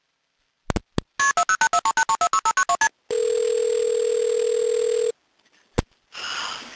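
Telephone call being placed: a couple of clicks, then about a dozen touch-tone (DTMF) digits dialed in quick succession, followed by one ringing tone on the line lasting about two seconds. Near the end another click, and the line opens with a steady hiss as the call connects.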